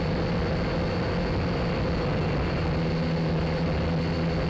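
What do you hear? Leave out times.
Syma X5C quadcopter's small electric motors and propellers giving a loud, steady buzzing whine, heard close up through the drone's own onboard camera microphone, with only a slight waver in pitch as it holds its climb.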